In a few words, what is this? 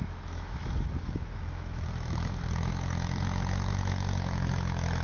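tractor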